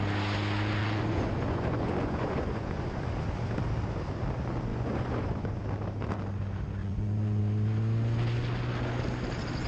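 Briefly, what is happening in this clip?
Kawasaki ZX-14R's inline-four engine running at riding speed with wind rushing over the microphone.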